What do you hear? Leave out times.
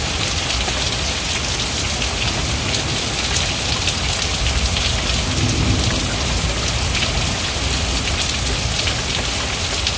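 Steady rain falling.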